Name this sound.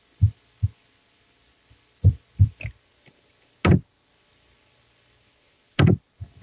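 knocks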